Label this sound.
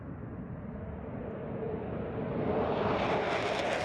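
jet engine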